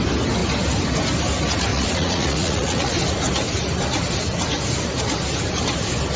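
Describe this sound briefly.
A kraft paper roll sheeter cutter running: a steady mechanical noise with faint ticks scattered through it.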